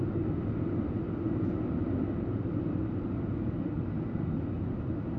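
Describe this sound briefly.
Thyristor-controlled Valmet-Strömberg MLNRV2 articulated tram running, heard from inside the car as a steady rumble of wheels and motors.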